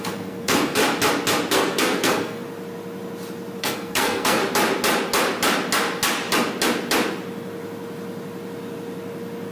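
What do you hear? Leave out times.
A mallet beating a sheet-metal panel laid over a tractor hood, rounding its edge to match the hood's curve.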